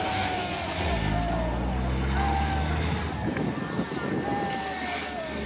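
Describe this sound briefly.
MAN 6x6 Dakar rally truck's diesel engine working hard as it passes: its pitch climbs, drops.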